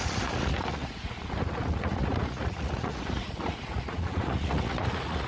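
Strong wind buffeting the microphone with a low rumble, over choppy lake water splashing irregularly against a dock and shoreline rocks.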